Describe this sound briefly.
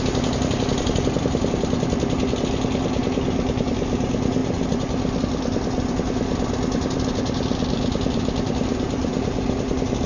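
An unseen engine running steadily at a constant speed, a steady hum with no change in pitch.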